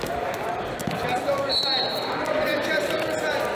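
Wrestling tournament gym ambience: a murmur of background voices and shouts in a large hall, with scattered thumps and slaps from wrestlers on the mats. There is one sharp thump about a second in and a brief high squeak near the middle.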